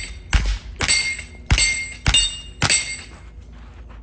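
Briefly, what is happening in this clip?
Suppressed Kel-Tec CP33 .22 LR pistol firing Federal 45-grain suppressor ammunition.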